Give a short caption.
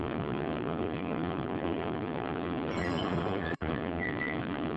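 New York City subway car rumbling along the track, heard from inside the car: a steady noise of the train in motion.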